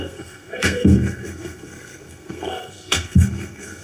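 Wooden rolling pin working dough on a round stone rolling board. Twice, a sharp click is followed about a quarter second later by a dull knock as the pin and board knock with each rolling stroke.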